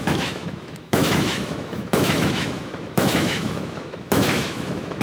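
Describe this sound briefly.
Black Cat Flying Saucer 28-shot fireworks cake firing.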